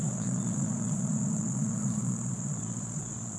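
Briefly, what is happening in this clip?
Steady high-pitched chirring of an insect chorus in the woods.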